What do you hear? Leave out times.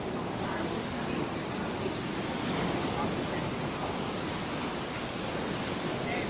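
Ocean surf breaking on a beach.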